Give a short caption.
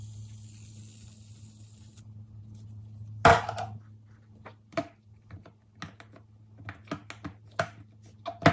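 Silicone pop-it fidget toys and a pop-it fidget spinner being handled and set down on a table.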